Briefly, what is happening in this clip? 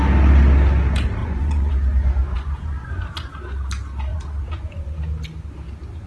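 Close-up chewing and biting of crisp green mango slices.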